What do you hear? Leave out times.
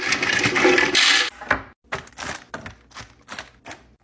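Small crackers poured from a glass bowl into a glass jar.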